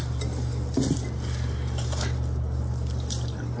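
A glass mason jar is set down with a single sharp clink about a second in, followed by a few faint knocks of a plastic tub being handled, over a steady low hum.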